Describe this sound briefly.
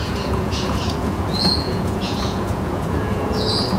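Rustling and light clicks of old moist potting soil being sprinkled from a small plastic tub and pressed down by hand around a bonsai's trunk.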